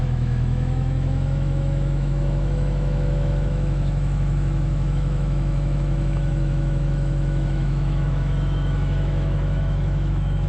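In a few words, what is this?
engine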